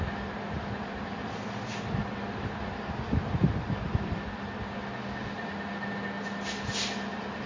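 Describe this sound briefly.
Steady mechanical hum and hiss with a few irregular low thumps. A handful of brief, high scratchy sounds come from a marker writing on a whiteboard.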